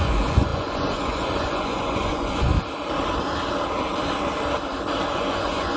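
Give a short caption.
Large handheld gas torch burning on full, a loud steady rushing roar of the flame as it heats scrap silver in a crucible to melting for casting.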